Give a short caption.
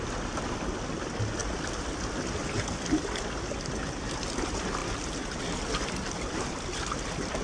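Shallow stream water running steadily over a rock slab.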